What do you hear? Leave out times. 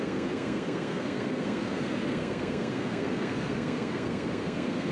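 Steady, even rush of flowing creek water.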